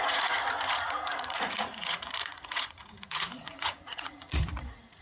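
Plastic clicking and clacking of a 2x2 Rubik's cube being turned quickly by hand during a speed-solve, with one louder knock about four and a half seconds in.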